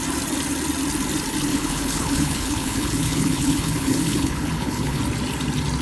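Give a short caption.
Bathroom sink tap running steadily into the basin while a makeup brush is rubbed in a wet, soapy palm and rinsed under the stream.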